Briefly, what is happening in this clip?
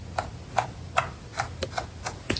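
A run of about a dozen faint, sharp clicks at irregular intervals from small plastic heart-shaped containers being handled and pressed.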